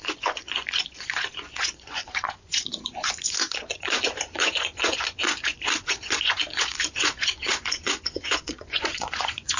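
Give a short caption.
A person chewing with dense, rapid crunching and wet clicks throughout: crispy battered tangsuyuk (fried pork) and jajangmyeon noodles.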